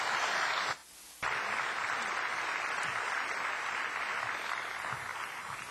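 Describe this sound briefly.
Audience applauding.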